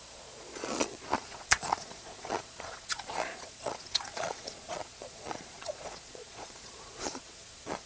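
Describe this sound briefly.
Close-up eating sounds of a person eating spicy cold raw-squid mulhoe with chopsticks.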